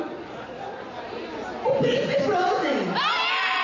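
Crowd chatter in a large hall, then about three seconds in a loud, very high-pitched excited scream that sweeps sharply upward and is held.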